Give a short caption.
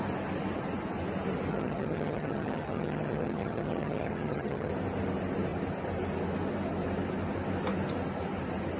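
Large Kirloskar centre lathe running steadily with its spindle at slow speed: an even machine hum under a steady wash of mechanical noise, with no change in pace.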